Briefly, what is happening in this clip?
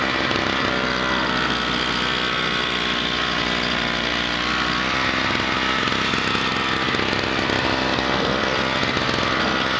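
Small engine of an MTD 4.75 HP snowblower running steadily as the machine is pushed through snow, its pitch dipping and rising slightly a few times.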